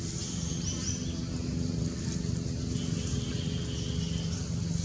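Steady low engine hum, like a motor vehicle running nearby, with a few faint high chirps about half a second to a second in.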